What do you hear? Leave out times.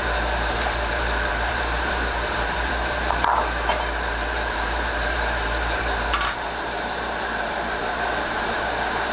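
A machine running steadily.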